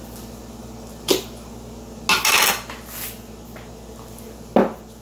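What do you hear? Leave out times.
Kitchen handling clatter: a few separate knocks and a short rattling clatter of pots, jars and utensils being moved on the stove and counter.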